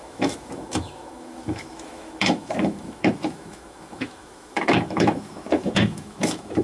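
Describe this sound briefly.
Irregular metallic clicks and clunks, some with a brief ring, from the lever handle of a newly installed bronze Groco flanged seacock being worked open and shut.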